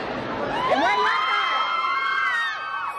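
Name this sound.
crowd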